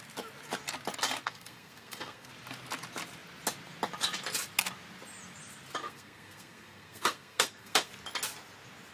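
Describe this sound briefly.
Irregular sharp taps and clicks, often in quick clusters of two to four, over a faint steady background.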